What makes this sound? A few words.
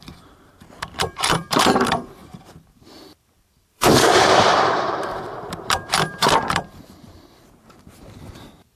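rifle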